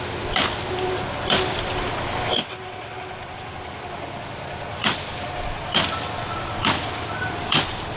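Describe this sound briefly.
A knife chopping sugarcane stalks.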